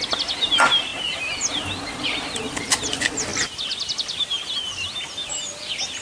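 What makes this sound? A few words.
egg cracking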